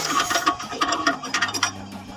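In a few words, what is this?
clutch pressure plate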